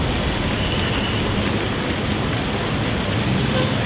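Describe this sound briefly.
Splash-pad fountain jets spraying and splashing steadily, with water noise throughout.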